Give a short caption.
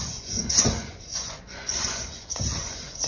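A spatula stirring and scraping a dry, crumbly flour, margarine and sugar mixture around a stainless steel mixing bowl, in several soft, irregular strokes.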